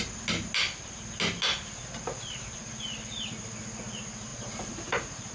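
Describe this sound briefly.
Hammer striking nails into the wooden slats of a cupboard frame.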